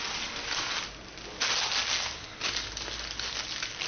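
Empty foil trading-card pack wrappers crinkling as they are handled and crumpled, in irregular crackly bursts with the loudest rustle a little under two seconds in.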